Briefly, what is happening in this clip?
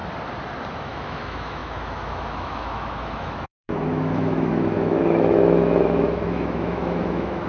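Ferrari 458 Spyder's V8 running at idle under a steady hiss.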